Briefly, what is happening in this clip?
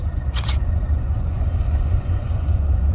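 Diesel locomotive running with a steady low rumble and a thin steady high whine, broken by three short hisses.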